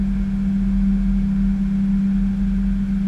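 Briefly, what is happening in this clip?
Airliner cockpit on the runway: the engines give a steady low hum with an even rumble beneath it, holding one pitch without change.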